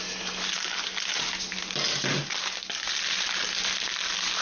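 Plastic and paper packaging crinkling and rustling irregularly as a wrapped parts-kit item is handled and unwrapped.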